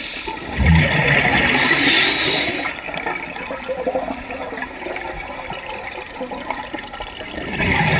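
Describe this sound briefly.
Scuba diver breathing through a regulator underwater.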